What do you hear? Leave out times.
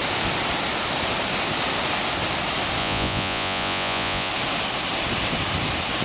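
Steady rushing of a high-mountain waterfall, white water pouring down a rock gorge.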